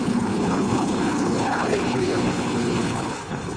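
Stearman biplane's radial piston engine running steadily at low power as the aircraft rolls along the runway after landing, easing off slightly near the end.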